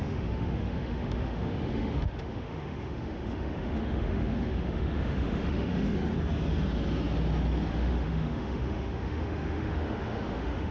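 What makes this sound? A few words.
traffic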